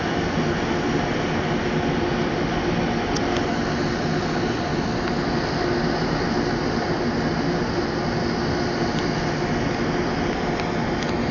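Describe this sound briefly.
Steady city din: a continuous roar of distant traffic mixed with the constant hum of rooftop air-conditioning machinery.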